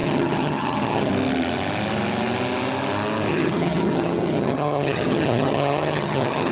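Several small-car demolition derby engines revving and running at once, their notes overlapping and rising and falling as the cars drive around the arena.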